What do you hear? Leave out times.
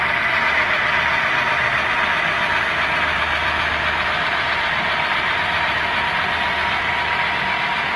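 HO-scale model freight train hauled by New Haven road-switcher diesel models rolling past, a steady engine-like running sound with a constant whine.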